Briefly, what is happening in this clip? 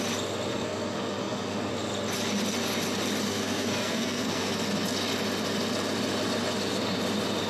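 Metal lathe running with a narrow insert tool cutting a groove into the turning workpiece.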